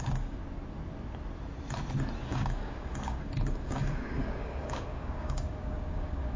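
Computer keyboard keys and mouse buttons clicking, in scattered, irregular presses.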